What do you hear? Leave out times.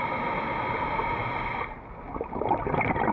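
Scuba regulator breathing heard through a GoPro underwater housing: long rushes of exhaled bubbles alternating with a few short, hissing in-breaths through the regulator.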